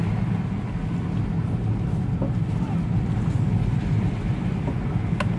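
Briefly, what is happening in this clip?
Steady low rumble of a vehicle on the move.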